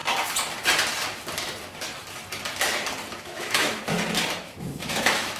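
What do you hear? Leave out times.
Latex 260 twisting balloons squeaking and rubbing against one another as they are twisted and woven by hand. The squeaks and creaks come in an irregular run.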